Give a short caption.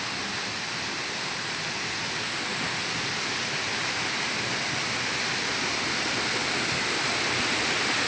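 Waterfall rushing.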